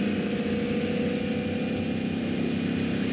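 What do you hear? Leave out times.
A sport-fishing boat's inboard engines drone steadily at speed, with water rushing and spraying along the hull.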